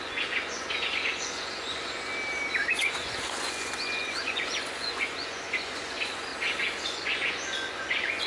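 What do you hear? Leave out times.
Birds chirping throughout.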